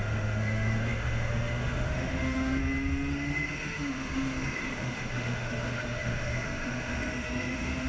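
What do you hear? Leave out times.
Rotax Junior Max 125cc two-stroke kart engine at racing speed.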